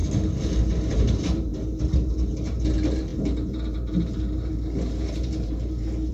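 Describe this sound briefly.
Komatsu hydraulic excavator running steadily while its grapple crushes and tears apart an old speedboat hull, with scattered cracks and knocks of the boat breaking up.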